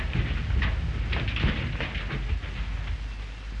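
An old automobile running and clattering as it is driven up a staircase, with irregular knocks over a steady low hum.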